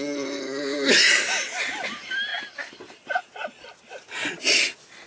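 Men laughing and snickering in a small cabin. At the start comes a drawn-out wavering squeaky tone about a second long.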